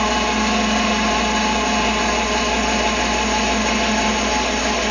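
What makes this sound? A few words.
electric motor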